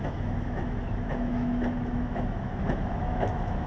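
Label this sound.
marching footsteps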